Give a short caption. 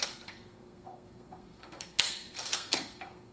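Inert training shells being pushed one by one past the loading gate into the magazine tube of a Remington 870 pump-action shotgun, each with sharp metallic clicks.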